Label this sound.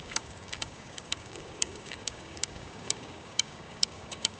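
hockey ball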